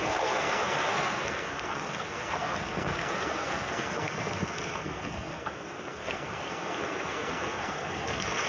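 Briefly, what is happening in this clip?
Small waves washing and splashing over rocks at the water's edge, with wind buffeting the microphone.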